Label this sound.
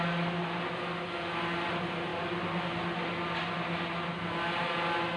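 boat engine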